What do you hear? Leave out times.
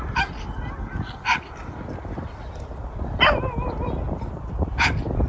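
A dog barking and yipping in short, high calls, about seven of them spread irregularly, over a steady low rumble.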